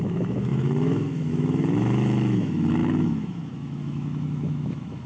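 Off-road trial buggy's engine revving under load as it climbs out of a hollow. The revs rise and fall a few times, highest between about one and a half and two and a half seconds in, then drop back to a lower, steadier note.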